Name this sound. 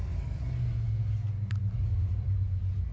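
rumble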